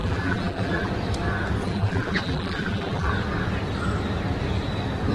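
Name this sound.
crow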